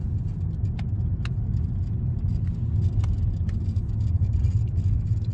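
Steady low road and engine rumble of a car driving, heard from inside its cabin, with a few light clicks in the first half.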